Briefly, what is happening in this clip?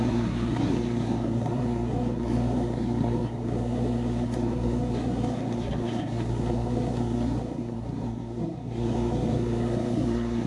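An engine running steadily at an even speed, a droning with a steady hum in it.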